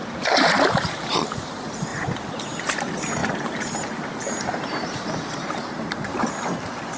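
A loud splash of water about half a second in, with a smaller one just after, then faint lapping water and a few short high chirps.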